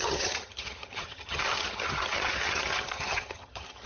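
Crinkling of plastic packaging as a poly mailer bag is handled and opened and a small plastic zip bag of parts is taken out, quiet and uneven.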